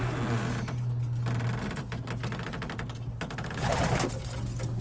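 Domestic pigeons cooing in a small wooden loft over a steady low hum, with a run of sharp knocks and rattles about three and a half to four and a half seconds in.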